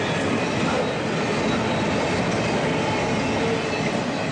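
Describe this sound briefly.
Double-stack intermodal container cars of a freight train rolling past, wheels clacking over the rail joints.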